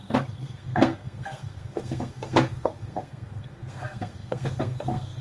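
A spatula stirring thick masala in a nonstick pan: irregular scrapes and knocks against the pan, a few a second, over a low steady hum.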